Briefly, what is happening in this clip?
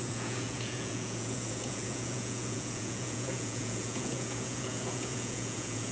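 Steady background hiss with a low constant hum, and a few faint taps and clicks as the wires and soldering tools are handled.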